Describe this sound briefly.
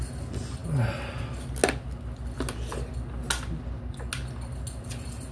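Scattered small clicks and scrapes of a spoon and fork against cup-noodle cups during eating, over a low steady hum.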